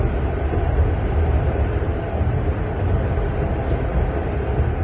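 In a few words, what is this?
car interior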